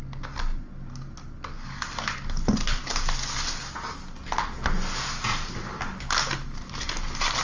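Hockey card boxes and foil packs being handled and torn open: quiet handling at first, then cardboard tearing and wrapper crinkling from a little over one and a half seconds in, with a couple of sharp knocks.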